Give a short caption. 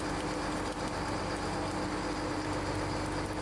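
Fishing boat's engine running steadily.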